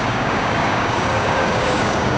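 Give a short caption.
Road traffic with heavy diesel trucks passing close by, among them a MAN dump truck, a loud steady rumble of engines and tyres.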